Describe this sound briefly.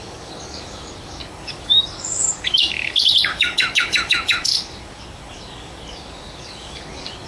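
Common nightingale singing.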